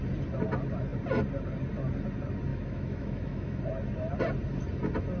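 Car engine running steadily with the low rumble of driving, heard from inside the cab. About six brief sweeping noises, each falling in pitch, sound over it.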